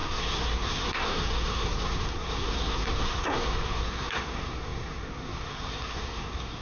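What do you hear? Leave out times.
Steady rain with scattered sharp drips and splats from water running off a corrugated roof edge.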